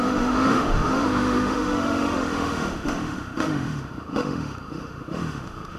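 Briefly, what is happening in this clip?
Honda CRF450 dirt bike's single-cylinder four-stroke engine revving up and down again and again as it is ridden over rough ground, with sharp knocks.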